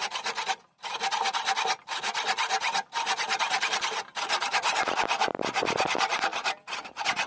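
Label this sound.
lathe sanding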